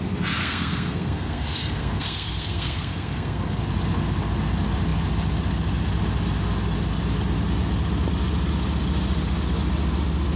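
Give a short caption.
Freight train passing close by: steel wheels rumbling over the rails.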